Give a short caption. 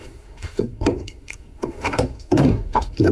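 Pair of metal grips clicking and knocking against the plastic clips and casing as the front clips of an Ideal Logic combi boiler's sump are undone: scattered sharp clicks and clatter in small clusters, with quiet gaps between.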